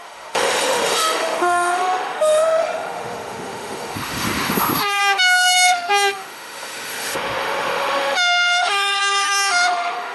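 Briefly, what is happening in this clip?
Train horns sounding a string of about five blasts from different trains, some switching between two notes, with the rolling noise of passing trains between them.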